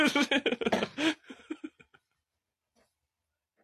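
A man's voice talking for about a second and a half, trailing off into silence.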